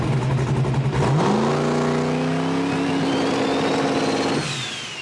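Turbocharged 5.3 LS V8 of a methanol Fox-body Mustang, heard from inside the cabin: it idles, then about a second in the revs rise and hold as the car pulls away. A turbo whistle climbs alongside, and near the end the throttle lifts, the engine note drops away and the whistle falls.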